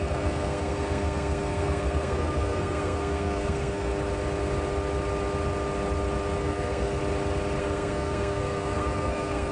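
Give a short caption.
Simulated jet engine sound in a Boeing 737 Classic full flight simulator: a steady whine with several held tones over a low rumble.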